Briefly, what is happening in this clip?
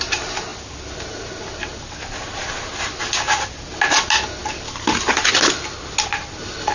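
Scattered light clicks, taps and rustles of hard plastic parts being handled: the red hose housing and spring-reinforced internal hose of a Dyson DC07 vacuum being turned over and fitted together.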